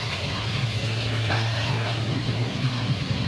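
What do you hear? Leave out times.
Moringa-leaf bondas deep-frying in hot oil: a steady sizzle with a few scattered pops.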